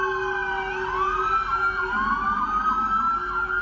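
Several police and emergency-vehicle sirens sounding at once, their wails rising and falling over each other. In the second half one switches to a fast yelp of short repeated sweeps.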